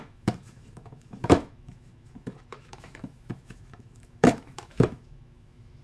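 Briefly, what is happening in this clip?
Sealed, shrink-wrapped cardboard trading-card boxes being picked up, restacked and set down on a table, giving an irregular run of knocks and taps.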